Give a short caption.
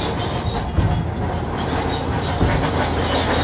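Crawler bulldozer at work: its diesel engine runs steadily under the squeal and clank of its steel tracks.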